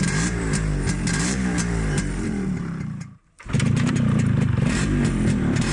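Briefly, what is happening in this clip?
Yamaha RX135 two-stroke single-cylinder motorcycle engine, about 20 years old, running and being revved up and down over and over.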